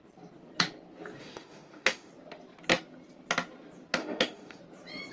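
The plastic switch of a rechargeable LED emergency lantern being clicked about six times at uneven intervals, each a sharp click, cycling the lamp between off, the front LED panel and the top LED cluster.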